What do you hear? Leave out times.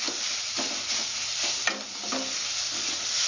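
Onions, green chillies and ginger-garlic paste sizzling in mustard oil in a heavy black kadai, with a metal spatula scraping and knocking against the pan as they are stirred.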